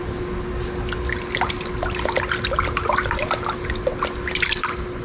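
Water sloshing and dripping in a plastic tub as a gloved hand dips a part through the floating paint film and lifts it out: a run of small irregular splashes and drips starting about a second in, busiest just before the end. A steady faint hum runs underneath.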